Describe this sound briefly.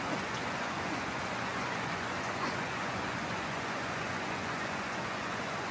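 Steady heavy rain falling as a constant hiss.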